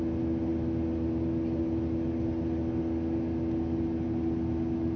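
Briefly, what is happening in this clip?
Steady engine drone inside an airliner's cabin during the climb after takeoff: an even hum with a couple of strong constant tones over a low rumble.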